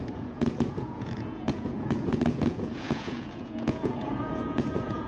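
Fireworks display: a rapid, irregular string of bangs and crackles from aerial shells and ground fountains, with a brief hiss about three seconds in and a thin whistling tone near the end.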